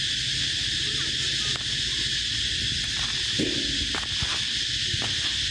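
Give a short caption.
A steady high-pitched insect drone over a low hum, with a few faint clicks.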